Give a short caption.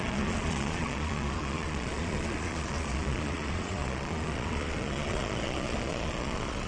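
City street traffic: a steady din of passing vehicles, engines and tyres.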